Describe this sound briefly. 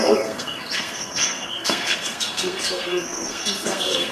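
African wild dog pup giving high, bird-like twittering calls while being handled.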